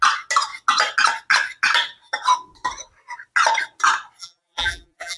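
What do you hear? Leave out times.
Barbecue sauce being scraped out of a stainless steel measuring cup into a mixing bowl.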